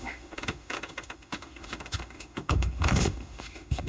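An RV's outside kitchen hatch being swung down and shut: light rattles and clicks of the hatch being handled, then a loud thud as it closes, about three seconds in.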